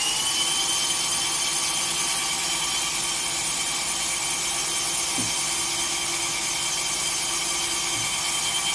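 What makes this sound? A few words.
jig borer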